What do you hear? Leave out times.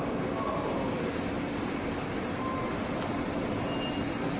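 Steady high-pitched chirring of crickets.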